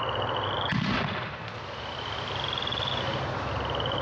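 A 50 mm single-shot comet firework (gold glittering comet with blue line) fires from its tube with a sharp bang about a second in. Two quicker, smaller reports follow right after it.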